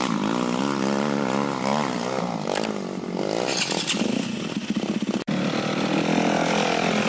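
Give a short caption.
Trail bike engine, a Viar 250 SF bored up to 300 cc with twin mufflers, revving up and down repeatedly as it rides off over a dirt track.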